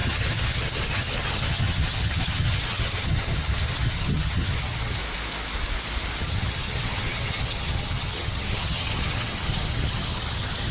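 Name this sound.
sprinkler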